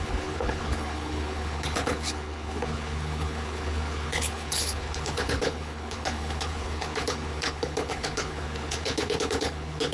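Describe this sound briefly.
Thin copper sheet being snipped with tin snips and handled on a steel table: sharp metallic clicks in short clusters.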